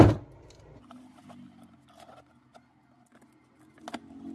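A cardboard box and a paper note being handled on a table: one sharp knock under half a second in, then light clicks and rustles, with another short cluster of clicks near the end.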